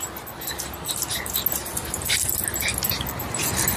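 A Cavalier King Charles spaniel making a few faint, brief whimpers, with scattered light ticks and jingles.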